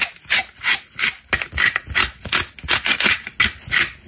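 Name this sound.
scraping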